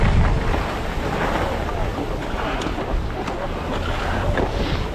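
Wind buffeting a ski headcam's microphone during a downhill run, with the hiss of skis sliding over snow.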